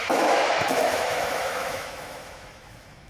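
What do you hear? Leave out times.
Skateboard wheels rolling over paving tiles.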